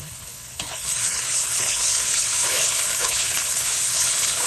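Food sizzling in a hot frying pan. A click comes about a second in, and after it the sizzle is louder and steady.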